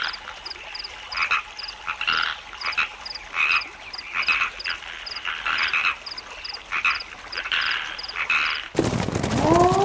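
Frogs croaking in a chorus at night, with a separate high, regular ticking call about twice a second. About eight and a half seconds in, a louder sound with long sliding pitched tones cuts in over it.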